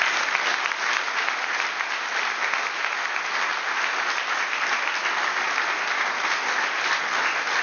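Audience applauding: dense, steady clapping that starts suddenly as the speech breaks off and holds at an even level.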